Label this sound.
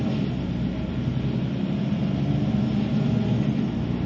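bus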